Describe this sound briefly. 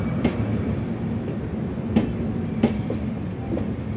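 Express train's passenger coaches rolling past on the track.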